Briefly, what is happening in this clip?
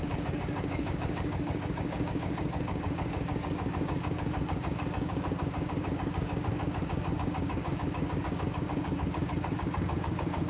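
Wooden passenger boat's inboard engine running steadily under way, close by in the cabin, a fast even chugging that runs without a break.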